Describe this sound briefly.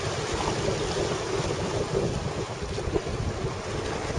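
Wind buffeting the microphone over rushing, splashing water from boats running through rough open water. A faint engine hum wavers in pitch underneath.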